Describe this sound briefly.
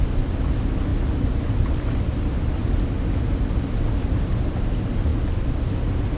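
Steady low rush of water pouring through a dam spillway.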